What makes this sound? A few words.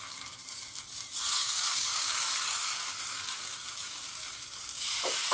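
frying batter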